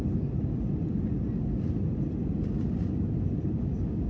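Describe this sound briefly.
Steady low drone of an Airbus A320-family airliner's jet engines and airflow, heard inside the passenger cabin during the climb after takeoff.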